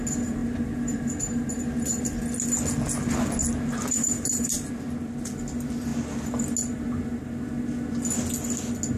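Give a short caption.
Dogs at play, their metal chain collar and tags jingling in short clusters of bright clicks as they move.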